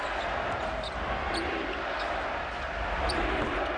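Basketball game court sound in an arena: a steady crowd din with the ball being dribbled on the hardwood and a few short, high sneaker squeaks scattered through it.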